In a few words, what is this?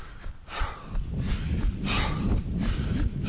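running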